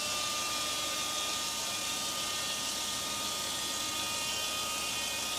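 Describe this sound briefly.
Large blade of an antique circular sawmill sawing through a pine log: a loud, steady saw noise with several high ringing tones.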